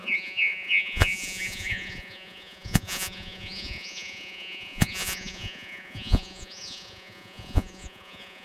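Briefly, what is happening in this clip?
Birds chirping in bursts of quick repeated notes, several times over, with scattered sharp clicks and taps of small pieces being handled and set down.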